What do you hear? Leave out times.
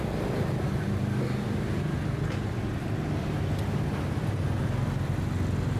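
Street traffic with a motor vehicle engine running steadily close by, a constant low hum over general roadway noise.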